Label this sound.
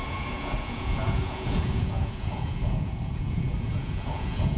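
electric train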